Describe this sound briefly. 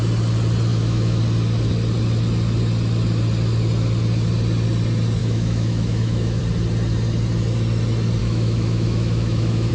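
The Cessna 206H Stationair's six-cylinder Lycoming IO-540 engine and propeller running steadily at a constant power setting in flight, heard inside the cabin as a loud, even hum with a rushing hiss of air over it.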